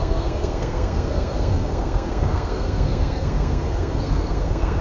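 Steady low background rumble with a few faint, short high chirps.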